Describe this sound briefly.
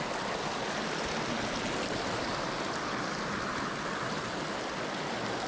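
Rushing water of a small rocky stream spilling over a low ledge and through riffles, a steady even wash.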